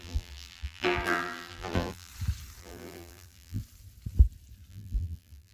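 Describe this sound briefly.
Hot oil on an iron tawa sizzling around a fried pomfret, dying away with the gas turned off. A steel spatula scrapes under the fish, with a few short knocks as it is lifted and set onto a steel plate.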